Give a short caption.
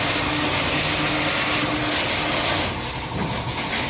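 KT5-14F CNC rebar stirrup-bending machine working through its bending cycle.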